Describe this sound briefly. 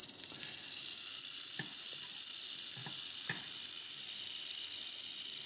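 Mojave rattlesnake rattling its tail, a defensive warning while it is being handled.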